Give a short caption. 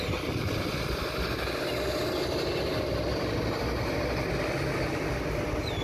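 Fire truck's diesel engine running steadily as the appliance pulls in, with no siren.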